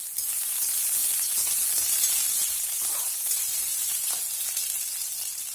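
Coarsely chopped onions and bay leaves sizzling in hot oil in a metal kadhai, just added. The sizzle starts with a sharp click, swells about half a second in, then slowly eases off.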